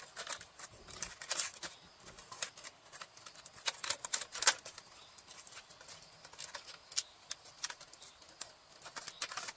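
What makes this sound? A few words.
clicks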